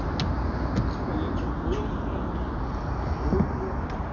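Steady low outdoor background hum, with one sharp slap of water near the end as a hooked crucian carp is swung out of the pond.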